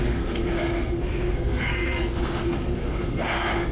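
A man breathing hard between reps of a side plank rotation, a few audible exhalations with the strongest near the end, over a steady low hum.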